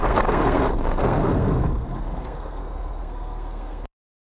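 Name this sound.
car crash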